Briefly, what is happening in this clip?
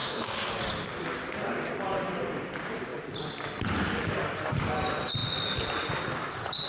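Table tennis balls clicking off tables and bats in a large sports hall, with squeaking shoes on the hall floor and a murmur of voices throughout.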